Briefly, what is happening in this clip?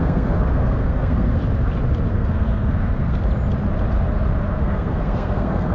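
Steady city street traffic noise, cars running along a busy avenue, heard from a moving camera in a bike lane.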